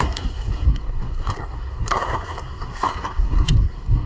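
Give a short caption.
A hooked fish splashing at the water's surface while a landing net is dipped in to scoop it, with wind buffeting the microphone and a few sharp knocks.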